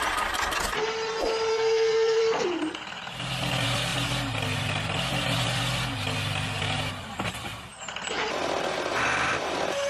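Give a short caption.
Miniature toy tractor running sounds in several short stretches. First comes a fast putter.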